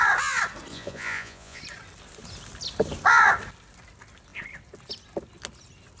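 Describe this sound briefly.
House crows cawing.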